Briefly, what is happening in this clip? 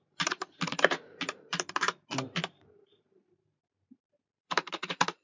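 Laptop keyboard typing in quick bursts of keystrokes, a terminal command being typed.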